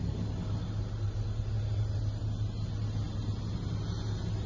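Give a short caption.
Hitachi ZX130LCN-6 excavator's diesel engine running steadily with a low hum.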